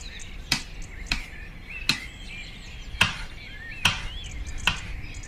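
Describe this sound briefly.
Birds chirping throughout.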